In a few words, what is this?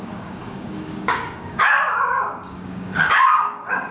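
dog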